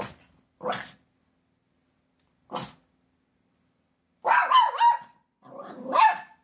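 A poodle barking at a squirrel outside: three short single barks, then two longer, louder runs of barks near the end.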